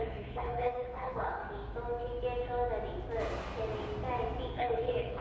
Kaohsiung Station - Broadcasting
Station broadcast messages, Sony ECM-MS907, Sony Hi-MD MZ-RH1
高雄市 (Kaohsiung City), 中華民國, 3 March 2012, ~08:00